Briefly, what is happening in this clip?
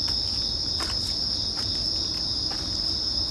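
Crickets chirping in a steady, high-pitched chorus.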